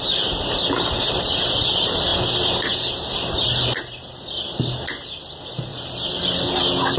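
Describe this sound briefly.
Wire cutters snipping through the thin strands of galvanized chicken wire one at a time.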